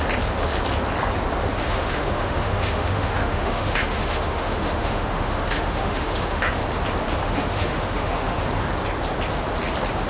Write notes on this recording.
In a pasture, it's raining a lot. All is wet and we are waiting in a barn.